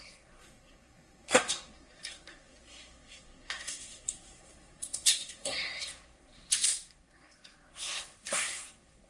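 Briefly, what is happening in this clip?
Cajun-style crawfish being cracked, peeled by hand and eaten: scattered sharp cracks and clicks of shell, with short noisy eating sounds in between.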